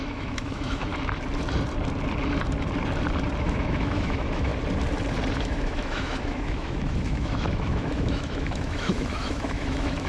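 Riding a Specialized Levo electric mountain bike down dirt singletrack: wind rumbles on the camera's microphone over the steady rolling of the tyres, with frequent small clicks and rattles from the bike over the rough trail.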